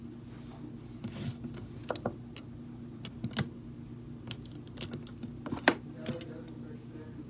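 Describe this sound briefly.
Small die-cast toy cars handled on a wooden tabletop: scattered clicks and taps.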